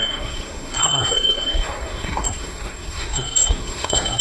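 High, clear chime tones ringing on and off several times, each a short steady note.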